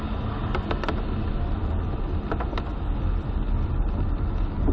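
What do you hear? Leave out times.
Steady low rumble of a car driving on a wet road, heard from inside the cabin.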